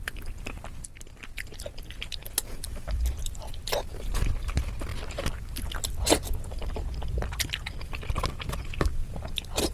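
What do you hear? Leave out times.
Close-miked eating sounds of rice and chicken curry eaten by hand: chewing, biting and wet mouth noises in many quick, sharp clicks, sped up to double speed.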